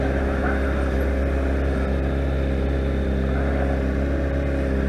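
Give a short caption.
Honda CBR600RR's inline-four engine running at low revs as the bike rolls slowly.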